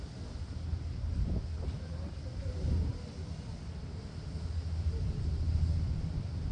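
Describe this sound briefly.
Wind buffeting the microphone on the open deck of a vehicle ferry crossing choppy water, a low rumble that swells and eases in gusts.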